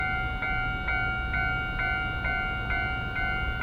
舊後汶公路118-2號, Houlong Township - near the railway crossing
In the vicinity of the railway crossing, The train passes by, Binaural recordings, Sony PCM D100+ Soundman OKM II